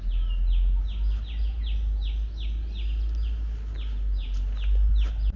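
A bird calling in a fast series of short, falling notes, about three or four a second, stopping about five seconds in. Beneath it is a low rumble that drops away near the end.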